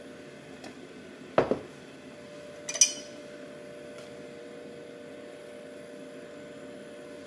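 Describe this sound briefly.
A steady low hum in a quiet room.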